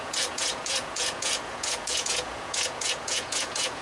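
A rebuilt Toyota 22RE fuel injector, pulsed off a battery, firing a quick series of short hissing spurts of cleaning fluid into a cup, about fifteen in all and coming faster toward the end. It sprays cleanly, the sign of a good injector after cleaning.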